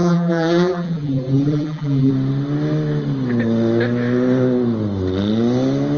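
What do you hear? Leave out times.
Small car's engine revving up and down over and over as it drifts in circles on grass.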